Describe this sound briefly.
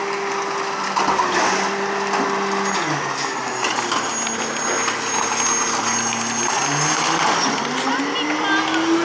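McNeilus M5 rear-loader garbage truck's diesel engine idling while bins are knocked against the hopper, with several sharp knocks.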